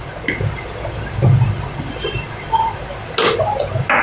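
Four sharp knocks and clicks within the last second, the last one the loudest: a small power-supply circuit board with its wires being set down on a workbench.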